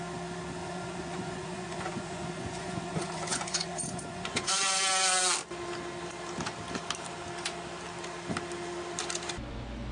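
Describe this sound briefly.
Hands fitting plastic cooling-system parts and hoses into a car's engine bay: scattered clicks, snaps and knocks over a steady background hum.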